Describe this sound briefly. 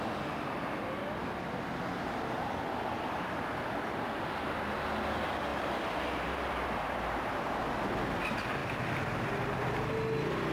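Busy city road traffic.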